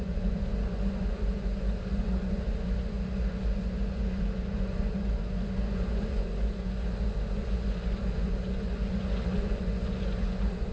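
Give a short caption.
Motorboat engine running steadily at cruising speed, a constant low drone with a steady hum, over the rushing of the wake water.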